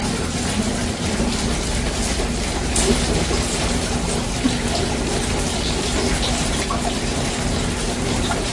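Steady monsoon rain falling, with scattered drops tapping close by and a couple of sharper drips, one near the end, over a faint low steady hum.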